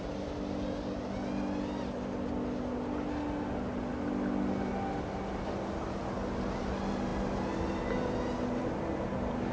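A 5-inch FPV quadcopter's (iFlight Nazgul 5 HD) brushless motors and propellers whining in fast flight, heard from the camera on board, their pitch stepping and gliding up and down with the throttle. Wind rushes over the onboard microphone throughout.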